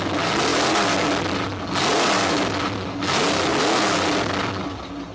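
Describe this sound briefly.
1982 Camaro's carbureted 305 cubic-inch small-block V8 crate engine being revved repeatedly, each rev rising and falling in pitch.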